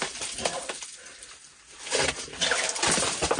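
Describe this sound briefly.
Irregular scuffs and scrapes of shoes and hands against crumbly, dirt-like badland rock as a climber braces up a narrow dry fall.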